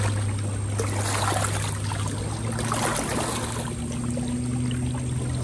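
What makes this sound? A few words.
lapping water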